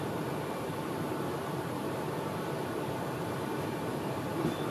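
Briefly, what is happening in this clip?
Steady running noise of a moving train heard from inside the carriage.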